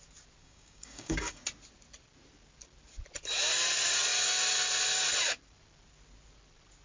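Cordless drill-driver running steadily for about two seconds, driving a screw through a ball bearing into a small plywood block. A few sharp clicks come just before it.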